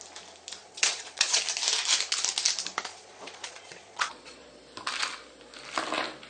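Plastic crinkling and crackling as a small plastic Hatchimals toy egg and its wrapping are picked at and pried open by hand, busiest in the first half.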